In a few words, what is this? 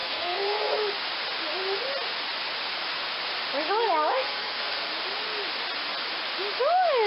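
cat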